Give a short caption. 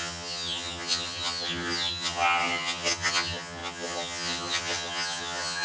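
Chickens clucking in many short calls, with sharp clicks and taps scattered among them.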